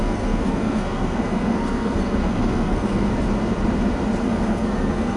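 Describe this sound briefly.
Cabin noise of a Daihatsu Rocky 4WD driving on a snow-covered road: a steady rumble of tyres and running gear.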